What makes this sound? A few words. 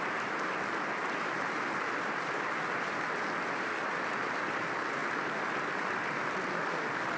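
applause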